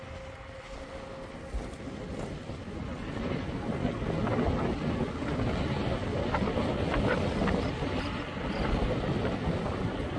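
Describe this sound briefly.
Heavy wind buffeting the microphone while moving along a road, a dense low rumble throughout with a faint steady hum at times.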